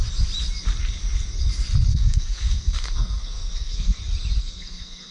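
Outdoor summer ambience: a steady chorus of insects chirring, with an uneven low rumble underneath.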